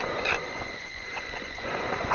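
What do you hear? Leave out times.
Ice axes planted and crampons kicked into deep snow during a climb: irregular crunches of snow.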